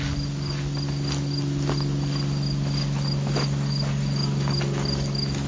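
An insect chirping in a steady high rhythm, about three pulses a second, over a low steady hum, with a few scattered footstep crunches on the forest floor.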